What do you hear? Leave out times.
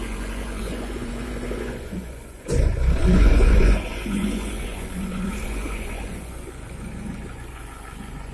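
Backhoe loader's diesel engine running as the machine works through brush.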